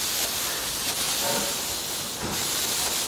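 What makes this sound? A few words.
aerosol spray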